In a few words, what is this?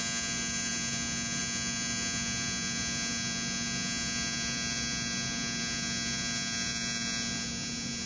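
TIG welding arc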